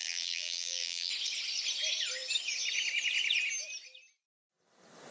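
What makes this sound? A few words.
birds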